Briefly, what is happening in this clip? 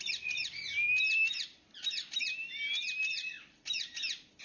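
Indian ringneck parakeet and cockatiel calling: quick runs of chirps and whistles with sharp squawks.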